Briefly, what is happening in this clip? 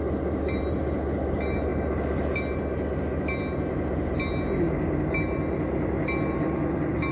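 Diesel switcher locomotive engine running steadily under load as it moves slowly.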